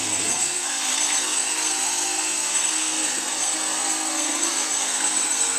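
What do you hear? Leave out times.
Black & Decker jigsaw running, cutting through a thick pumpkin rind, with a steady high whine.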